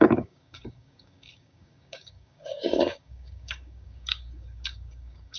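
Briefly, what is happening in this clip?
A person chewing food close to the microphone.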